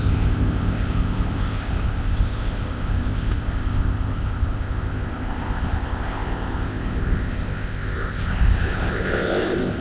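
Steady street traffic rumble, with a vehicle passing about eight and a half seconds in.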